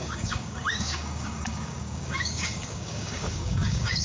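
Short high squeaks and chirps from animals in the trees, some rising in pitch, with a sharp click about one and a half seconds in and a louder, noisier stretch near the end.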